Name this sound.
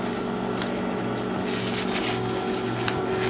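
cat toy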